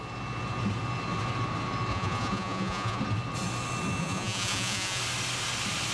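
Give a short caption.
Diesel locomotive cab under way.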